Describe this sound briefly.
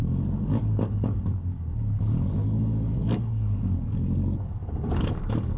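Vehicle engine running and revving as it pulls away.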